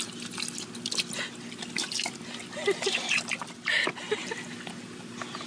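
A thin stream of water trickling and splashing into a plastic water table while a dog laps at the water, over a steady low hum.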